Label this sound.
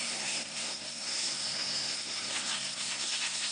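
air compressor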